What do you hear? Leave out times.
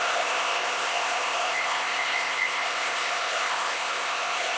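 Vertical band saw running with its blade cutting through steel flat bar: a steady, unbroken whir with a faint high tone.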